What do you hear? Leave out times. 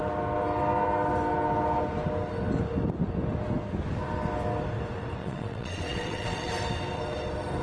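Freight train cars rolling slowly through a curve, with a steady rumble and the wheels squealing in high, thin tones at intervals.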